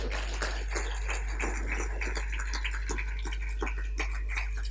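Audience applauding: a dense, irregular patter of hand claps that dies away at the very end.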